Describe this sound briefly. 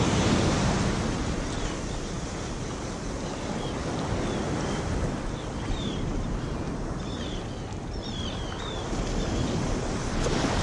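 Surf breaking and washing up the beach, with wind on the microphone.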